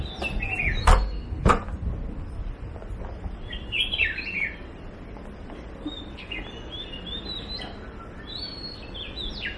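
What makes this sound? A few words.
bird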